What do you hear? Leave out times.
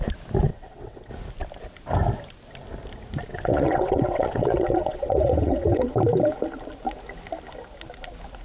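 Muffled underwater sounds picked up by a camera held under the water: bubbling and water movement, with irregular knocks and clicks.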